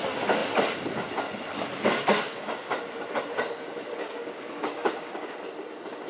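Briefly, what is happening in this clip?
JR Central 311 series electric train pulling away from a platform: its motor whine rises in pitch as it accelerates.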